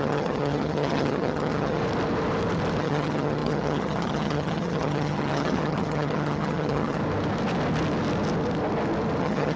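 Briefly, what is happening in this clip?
A motorised rail vehicle running steadily as it rolls along the track: a constant engine hum over rolling noise.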